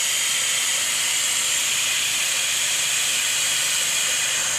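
Steady, even hiss of rushing air with a faint low hum underneath.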